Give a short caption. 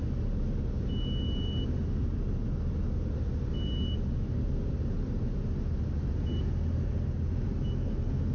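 Light aircraft's engine and propeller droning steadily, heard inside the cockpit.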